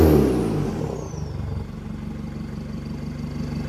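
Nissan Navara pickup's engine heard at its aftermarket dual-tip exhaust, the revs falling away after a blip and settling into a steady idle about two seconds in.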